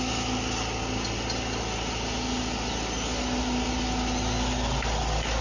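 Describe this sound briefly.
Sumitomo SH long-reach excavator's diesel engine running under load as the boom and bucket dig, with a steady low drone whose pitch shifts as the work changes.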